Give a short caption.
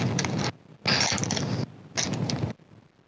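Paper pack wrapper being torn open and crinkled by hand in three short, faint rustles.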